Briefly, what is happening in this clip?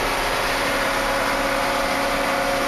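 Case 2090 tractor's six-cylinder diesel engine running steadily under load at road speed in top power-shift gear, heard from inside the cab.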